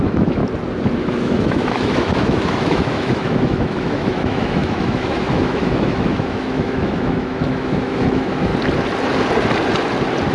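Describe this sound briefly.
Wind buffeting the microphone over choppy water washing against the rocks, with swells of noise as gusts or waves pass.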